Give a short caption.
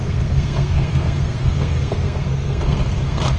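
Steady low rumble of air rushing past a glider's cockpit canopy in flight, with scattered short clicks and rattles.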